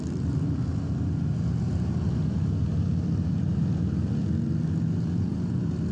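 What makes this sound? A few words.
motorcycles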